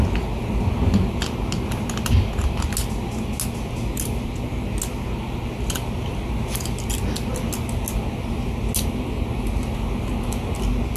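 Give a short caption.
Lego bricks being handled and pressed together.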